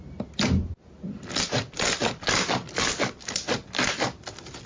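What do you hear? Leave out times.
Pink slime squished and pressed by hands, with sharp pops and crackles of trapped air.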